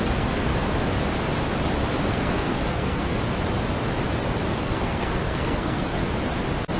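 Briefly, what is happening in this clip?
Steady road and running noise inside a moving car's cabin, picked up by the dashcam's microphone.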